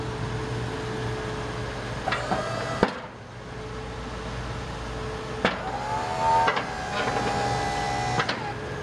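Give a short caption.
Electric-hydraulic pump motor of a Western MVP V-plow running as the blade wings are swung between positions, stopping briefly a few times. Sharp clicks and several short squeals come through as the blade moves.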